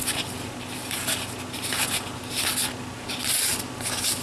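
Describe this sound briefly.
Dragon Ball GT trading cards handled in the hands and slid over one another: a string of short, soft rustles and flicks.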